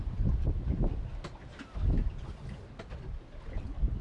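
Wind buffeting the microphone on an open boat at sea, a low rumble that swells and eases, with a few faint clicks.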